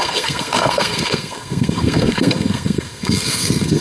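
Handling noise close to the microphone: a run of irregular light clicks and knocks, with a brief patch of hiss near the end.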